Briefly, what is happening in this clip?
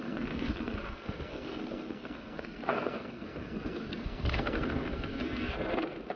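Mountain bike riding fast down a dirt forest trail.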